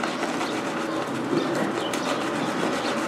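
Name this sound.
razor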